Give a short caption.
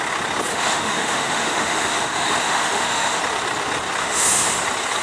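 Heavy trucks running with a steady, dense engine and traffic noise.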